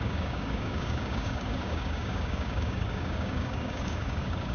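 Steady low rumble of a Toyota Fortuner's engine and surrounding traffic, heard from inside the cabin while the vehicle is at a toll booth. A couple of faint light clicks come about one and a half seconds in and again near the end.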